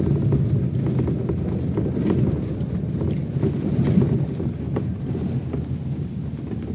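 MAZ-107 city bus heard from inside while driving: a steady low diesel engine hum and road rumble, with frequent small rattles and clicks from the body and fittings. It eases slightly toward the end.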